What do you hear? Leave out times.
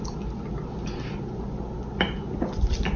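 Close-miked eating sounds: a person chewing rotisserie chicken and smacking his lips.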